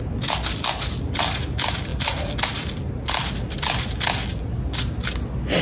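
Clear plastic airsoft BB speed loader clicking as its plunger is pushed again and again, feeding 6 mm BBs into a pistol magazine: a string of a dozen or so sharp, irregular plastic clicks.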